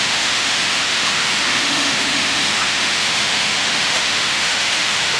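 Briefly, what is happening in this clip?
Heavy rain pouring steadily, a dense even hiss, with a faint low hum underneath that shifts in pitch now and then.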